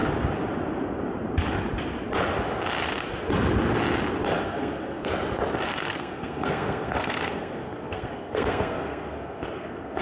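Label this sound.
fireworks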